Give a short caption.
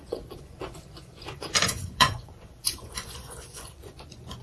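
Close-miked, mukbang-style eating: wet chewing of steamed chicken momo dumplings, with small crackly mouth clicks throughout and several louder bites and smacks.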